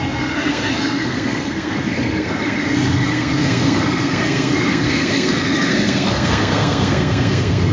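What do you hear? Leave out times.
Double-stack intermodal well cars of a fast BNSF freight train rolling past: a steady, loud rumble of steel wheels on rail with a thin high wheel squeal and a few clicks.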